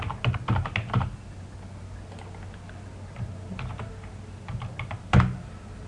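Typing on a computer keyboard: a quick run of keystrokes in the first second or so, then scattered single keys, with one louder click near the end.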